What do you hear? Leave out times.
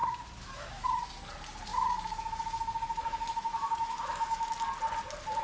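Water spraying from a garden hose onto plants, a steady hiss and patter, with a bird's repeated chirping calls over it.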